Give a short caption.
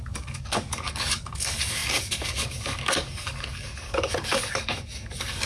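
Paper banknotes rustling and a clear plastic binder pouch crinkling as cash is handled and tucked into the pouch, with scattered light clicks and taps.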